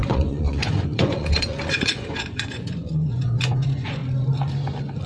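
Scattered clicks and knocks over a steady low hum, typical of a phone being handled with its lens covered.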